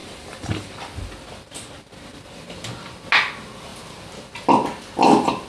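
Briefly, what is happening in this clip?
Small objects being handled: a scatter of sharp clicks and rustles.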